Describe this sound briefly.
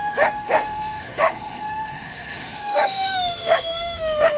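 Twin electric ducted fans of a Freewing SU-35S model jet whining steadily.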